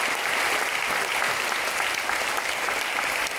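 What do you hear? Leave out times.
Audience applauding.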